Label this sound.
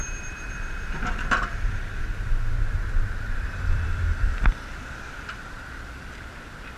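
bicycle bell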